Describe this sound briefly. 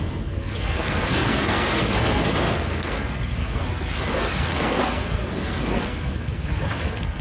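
Small waves breaking and washing up on a sandy beach.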